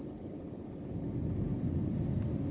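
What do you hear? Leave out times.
Jet airliner's engines at takeoff power, heard inside the cabin as a loud, steady low rumble during the climb-out.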